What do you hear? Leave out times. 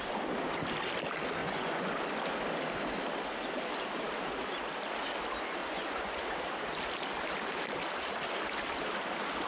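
Shallow river riffle rushing steadily over stones.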